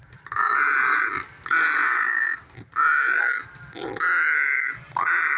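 Crow giving a run of harsh, raspy calls, about five in a row, each lasting most of a second with short breaks between.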